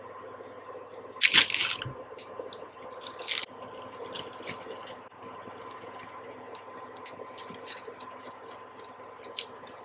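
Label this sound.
plastic packaging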